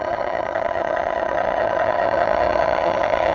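Tamiya Grand Hauler RC truck's multi-function sound unit playing a simulated big-rig diesel engine idling through its small onboard speaker, steady and growing slightly louder. The simulated engine is at its warm-up idle.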